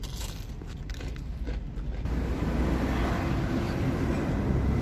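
Plastic takeout bag crinkling for about two seconds, then a steady low rumble and hiss of outdoor street noise.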